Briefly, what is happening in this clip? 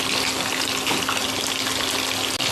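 Food frying in hot oil: a steady sizzle thick with small crackles and pops, over a faint steady hum.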